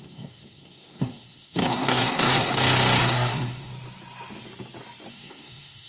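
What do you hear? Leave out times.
Tool and handling noise on a T5 manual transmission: light metal clicks.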